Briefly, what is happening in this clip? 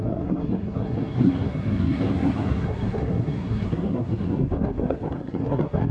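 Vintage passenger carriages of a steam-hauled museum train rolling past at close range: a steady rumble of wheels on the rails with frequent small clicks. Wind is audible on the microphone.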